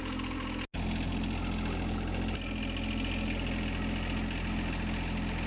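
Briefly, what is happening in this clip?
John Deere 1025R's three-cylinder Yanmar diesel idling steadily just after being started.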